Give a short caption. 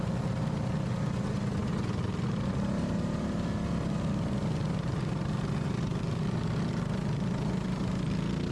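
Small kart engine heard onboard, running hard at a steady, loud drone while racing, with other karts' engines close by drifting up and down in pitch.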